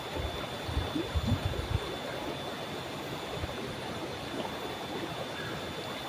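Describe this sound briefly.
Shallow stream water rushing steadily over rocks.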